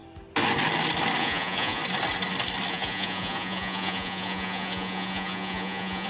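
Electric countertop blender switched on about half a second in, starting loud and then running steadily as it grinds chunks of mature coconut flesh with water into a pulp for coconut milk. Its motor hum steps up slightly in pitch a couple of seconds in.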